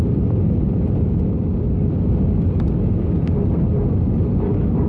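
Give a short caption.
Steady roar of an airliner's jet engines and rushing air heard inside the passenger cabin during the descent to land.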